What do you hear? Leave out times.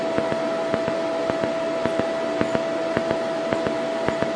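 DC TIG welding arc from a YesWelder TIG 200P in pulse mode, running an autogenous bead.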